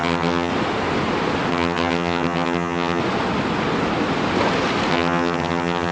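Whitewater rapid on a river, rushing water churning over rocks in a steady, loud, even wash of noise.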